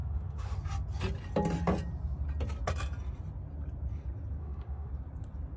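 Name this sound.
metal bracket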